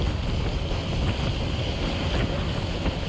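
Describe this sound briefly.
Steady wind rushing over the microphone of a Suzuki GS150 motorcycle riding at speed on a rain-soaked road, with the engine and the hiss of wet tyres mixed in beneath.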